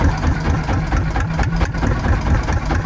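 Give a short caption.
A fishing boat's inboard engine running steadily, with a fast, even pulsing beat.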